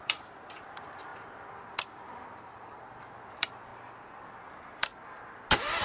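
Four sharp clicks, then the electric starter of a small gas engine cranks loudly for about a second and a half near the end. The engine does not catch, and the owner thinks it needs a little choke.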